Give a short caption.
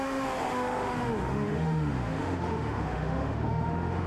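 Peugeot 207 S2000 rally car's engine, a two-litre four-cylinder, held at steady high revs on a stage start line.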